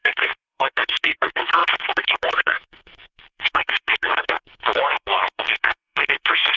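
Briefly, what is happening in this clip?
Speech only: NOAA Weather Radio's automated voice reading the weekly warning-alarm test announcement, heard through a thin-sounding radio feed that is cut off above about 4 kHz.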